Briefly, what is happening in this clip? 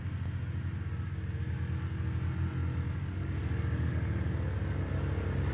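Quad bike (ATV) engine running under throttle as it drives over soft ground, a low, rapidly pulsing engine note that grows steadily louder as it approaches.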